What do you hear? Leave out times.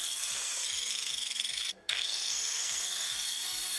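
Angle grinder with a cutting disc running at speed and cutting into a block of ice, a steady high whine with grinding, its pitch dipping and recovering several times as the disc bites.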